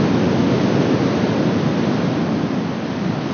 Soundscapes > Nature
gusts on coniferous tree 1
britany, coast, coniferous, field-recording, gale, gust, gusts, pine, trees, wind, windy